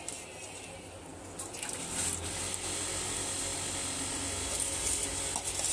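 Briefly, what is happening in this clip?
A metal slotted spoon scrapes and clinks against a steel bowl as it scoops soaked rice.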